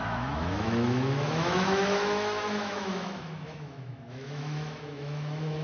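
Engine of a small tube-frame tuff truck revving up as it accelerates, its pitch rising for about two seconds, then dropping back and running steadily at a lower pitch.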